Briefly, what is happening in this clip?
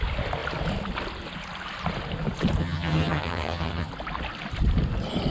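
Water splashing and lapping around a small boat on a river, with irregular knocks and splashes, and wind rumbling on the microphone.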